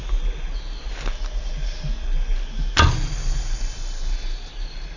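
A sharp snap about three seconds in as a line-carrying arrow is shot from a bow up into the tree canopy, followed by a fading hiss as it flies and pays out its line.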